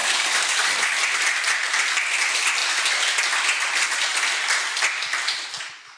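Audience applauding: many people clapping, starting just after the beginning, holding steady, then dying away near the end.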